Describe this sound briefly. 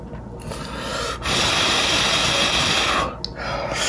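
Close-up eating sounds of instant ramen noodles and dumplings.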